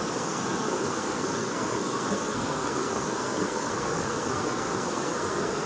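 Steady rush of a river's flowing water.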